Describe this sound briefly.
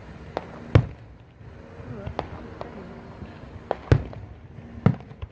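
Aerial firework shells bursting overhead: about a dozen sharp bangs at irregular intervals.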